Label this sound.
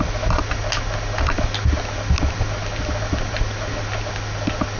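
computer mouse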